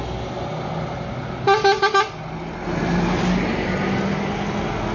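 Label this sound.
truck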